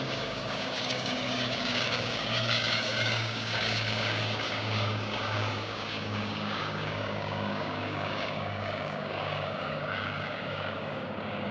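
Avro Lancaster's four Rolls-Royce Merlin piston engines droning in a flypast. Several close engine notes run together, their pitch wandering slightly. The sound cuts out for an instant just after the start.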